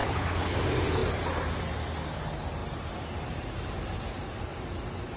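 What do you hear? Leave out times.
Diesel double-decker bus driving slowly past on wet pavement.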